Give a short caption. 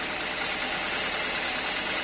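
Sawmill machinery running steadily, an engine-driven saw going at a constant pitch with no change in load.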